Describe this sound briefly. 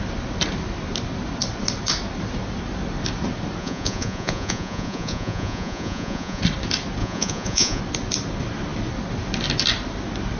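Small plastic building bricks being pressed and snapped together by hand, giving a scatter of sharp, irregular clicks with quiet between them.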